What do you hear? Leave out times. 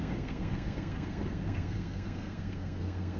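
Vehicle engine running with a steady low drone, heard from inside the cab while it drives along a rough dirt road, with road and tyre noise underneath.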